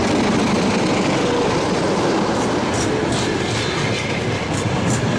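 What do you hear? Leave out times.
CFR Class 60 diesel-electric locomotive pulling a passenger train out of a station.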